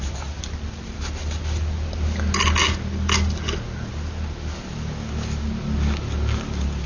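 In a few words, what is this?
sewing machine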